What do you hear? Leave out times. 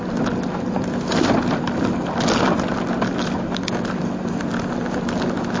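A van's engine running with a steady low hum, heard from inside the cabin as it drives across grassland. Over it come scattered crackles and a few sharp clicks.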